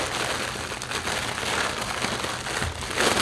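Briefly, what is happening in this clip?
Clear plastic wrap crinkling and crackling as it is pulled off a silicone adhesive bra.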